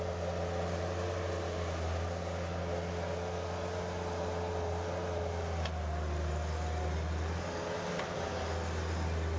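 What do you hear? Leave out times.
The Kubota V2203 2.2-litre diesel engine of a 1999 Bobcat 763 skid steer running steadily as the machine drives and turns, with a steady whine over the engine hum and slight dips in pitch now and then.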